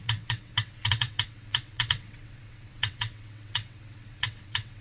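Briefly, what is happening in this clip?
About two dozen faint, sharp clicks at an irregular, typing-like pace, some in quick runs, over a faint steady low hum.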